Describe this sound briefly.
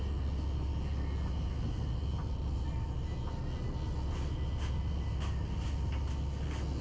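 Party fishing boat's engine running with a steady low rumble and a faint whine over it.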